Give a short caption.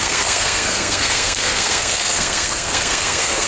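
Choppy seawater splashing and sloshing where two tidal currents collide, with wind rumbling on the microphone.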